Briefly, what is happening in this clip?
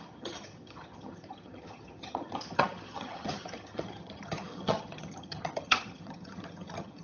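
Dogs chewing dehydrated pig-ear treats: irregular crunches and cracks.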